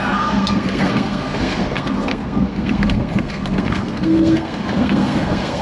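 Cabin noise of a 1975 Rolls-Royce Silver Shadow I on the move: the 6.75-litre V8 running with road noise, a steady low hum and irregular light clicks and creaks from the interior. A brief low tone sounds about four seconds in.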